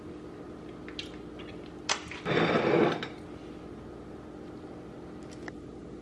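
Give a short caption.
Steady low hum in a kitchen.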